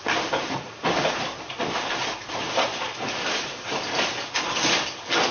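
Irregular rustling of clothes and bedding with soft knocks as a person moves about and climbs onto a bed, a louder rustle near the end.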